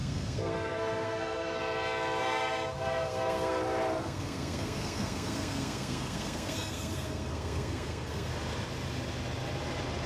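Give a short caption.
Norfolk Southern diesel locomotive sounding its multi-note air horn in the grade-crossing warning pattern.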